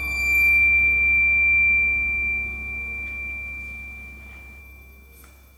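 A small metal percussion instrument struck once, giving a single high, pure bell-like tone. A brief shimmer of higher overtones dies quickly, and the main tone rings on and fades slowly over several seconds.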